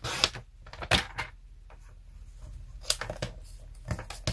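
Paper crafting at a work table: a few short clusters of clicks and taps as a piece of cardstock is handled and cut to size.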